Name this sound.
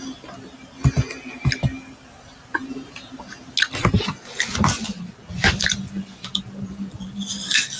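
clicking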